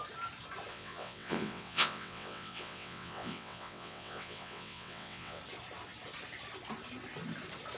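Water running steadily through a small clear-plastic river flow model fed by a hose at about 1.65 litres a minute. A couple of knocks and a sharp click come about one and a half seconds in.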